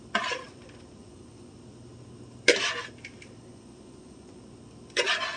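Three short scraping, rustling sounds, about two and a half seconds apart: a hand scooping dry breadcrumb topping out of a plastic mixing bowl and sprinkling it over a casserole.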